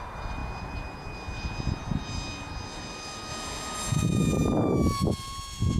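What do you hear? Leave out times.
Electric WingWing Z84 flying wing's motor and propeller whining steadily at speed, the pitch creeping up.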